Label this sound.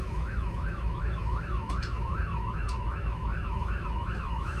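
siren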